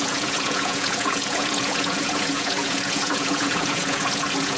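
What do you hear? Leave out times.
Whitewater river rapids rushing over rocks, a steady, unbroken rush of water.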